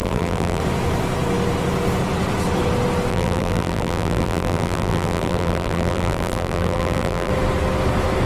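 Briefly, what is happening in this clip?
Mercedes-Benz O 407 city bus heard from inside the passenger cabin while driving: a steady diesel drone with a whine that rises slowly in pitch as the bus gathers speed.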